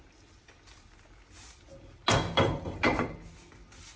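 Metal cooking utensils and cookware clattering: a quiet stretch, then a sharp clink about two seconds in, a few lighter knocks after it, and another sharp clink near the end.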